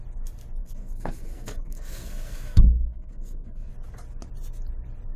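Handling noises as the rifle upper and its surroundings are repositioned: a brief rustle, then a single dull thump a little under three seconds in, with a few small clicks, over a steady low hum.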